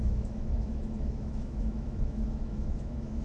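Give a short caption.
Metro train running, heard from inside the passenger car: a steady low rumble with an even hum and a few faint clicks.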